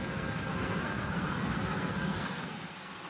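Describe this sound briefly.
Amtrak GE Genesis diesel locomotives idling at a station stop.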